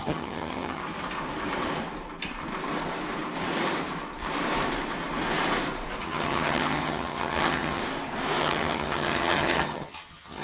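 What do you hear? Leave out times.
Electric winch on the front of a Kawasaki Teryx4 side-by-side running as it winds its snapped cable.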